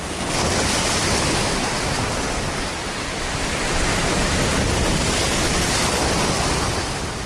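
Ocean surf: waves washing in with a steady hiss, fading in at the start and fading out near the end.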